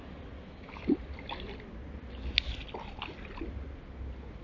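Low wind rumble on an action-camera microphone, with scattered light clicks from a spinning reel being wound during a lure retrieve. Two sharper knocks, about a second in and just past halfway, are the rod and reel being handled.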